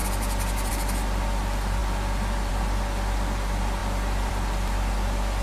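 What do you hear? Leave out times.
A steady low hum with even hiss throughout. Over this, faint rapid high-pitched scratching as a pen-shaped abrasive tool scrubs the corroded, burnt-out track of a car blower-motor resistor.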